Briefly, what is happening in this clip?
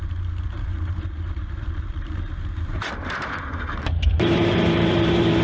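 A light plane's low rumble on approach.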